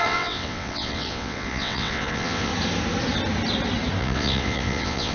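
A short horn blast with several steady tones at once, ending about half a second in, then a low steady outdoor rumble with a small bird chirping about every two-thirds of a second.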